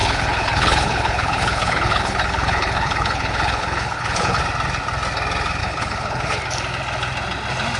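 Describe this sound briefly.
TAFE 45 DI tractor's three-cylinder diesel engine running steadily as it pulls a plough through the soil, growing a little fainter as the tractor moves away.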